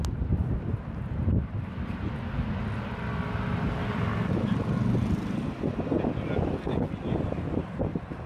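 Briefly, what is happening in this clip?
Outdoor promenade ambience heard by someone walking with a phone.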